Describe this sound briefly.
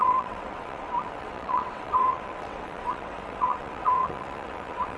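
Oriental scops owl calling.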